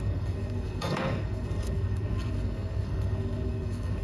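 Steady low hum of commercial kitchen equipment at a chargrill, with a single short clatter about a second in.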